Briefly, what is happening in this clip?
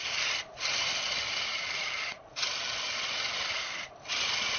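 Hand-held turning tool cutting a spinning redwood blank on a wood lathe.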